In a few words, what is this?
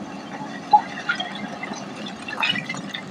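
rock dumping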